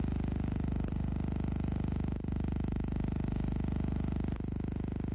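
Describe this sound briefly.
Steady low hum with faint hiss, unchanged throughout, broken by a handful of brief clicks; no engine or crowd sound stands out.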